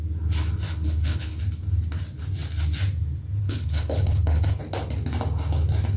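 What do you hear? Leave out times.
Edwin Jagger DE87 double-edge safety razor scraping stubble through shaving lather: a run of short, scratchy strokes with brief pauses between passes, over a steady low hum.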